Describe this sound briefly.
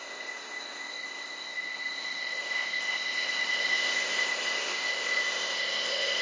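London Overground Class 378 electric multiple unit pulling away and accelerating past.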